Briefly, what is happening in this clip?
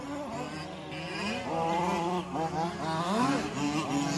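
Several 4WD remote-control race trucks' motors, rising and falling in pitch over and over as the drivers work the throttles, with a number of trucks sounding at once.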